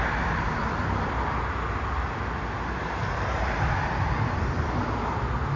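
Steady street background noise: an even low rumble with a broad hiss and no distinct events.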